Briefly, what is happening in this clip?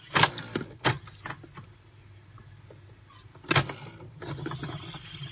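Sony TC-102 reel-to-reel tape recorder running with a steady motor hum while its function lever clunks between positions and the tape winds at speed with a hiss in two spells, the transport working normally after repair.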